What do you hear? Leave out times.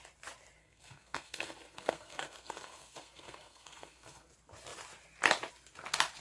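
Knitting-loom kit packaging being handled: irregular crinkling and rustling.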